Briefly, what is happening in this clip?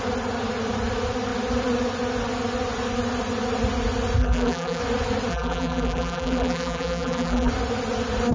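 Many honeybees buzzing as they fly around and feed at an open pollen feeder: a steady, even hum with a low drone and its overtones. A few sharp ticks stand out.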